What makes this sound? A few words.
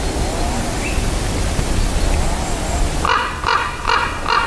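raven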